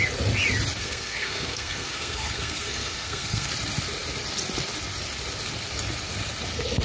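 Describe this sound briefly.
Meat in spices sizzling steadily as it fries in a karahi, stirred with a metal ladle.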